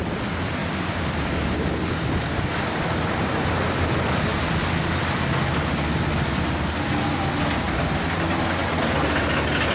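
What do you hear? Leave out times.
Caterpillar kiddie coaster running on its track: a steady loud rumble and rattle of the cars, with heavy wind rush on the microphone as it moves.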